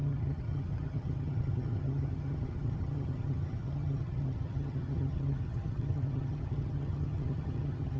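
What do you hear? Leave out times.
Steady low rumble of a Boeing 747-400 full-flight simulator's takeoff roll, with takeoff thrust set on all four engines as the aircraft accelerates down the runway.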